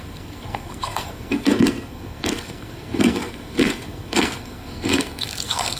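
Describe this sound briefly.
Close-up crunching of matcha-powdered ice between the teeth.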